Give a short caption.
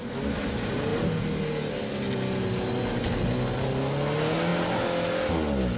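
Alfa Romeo 4C's turbocharged 1.75-litre four-cylinder engine running hard in third gear, its pitch rising and falling with the throttle through the corners.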